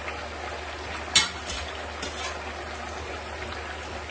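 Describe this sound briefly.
Chicken pieces frying in hot oil in a pan, a steady sizzle.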